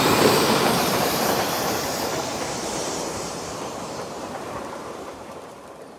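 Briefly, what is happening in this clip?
SNCF 231G 558 Pacific steam locomotive passing.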